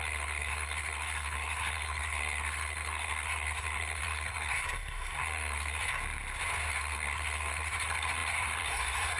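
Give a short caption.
Racing lawn mower's engine idling steadily, heard from a camera mounted on its hood, with a heavy, constant low rumble.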